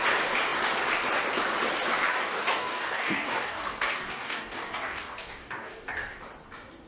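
Audience applauding, the clapping dying away steadily. Toward the end a few separate footsteps of shoes on a wooden stage floor are heard.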